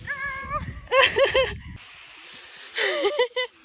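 A woman's wordless high-pitched voice: a held whining note, then a quick run of short yelps, and after a break one more cry that slides down and back up. A low wind rumble on the microphone sits under the first half and cuts off suddenly.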